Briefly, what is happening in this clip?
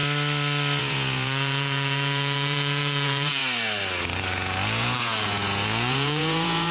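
Old Stihl 041 AV Super two-stroke chainsaw cutting into a tree trunk.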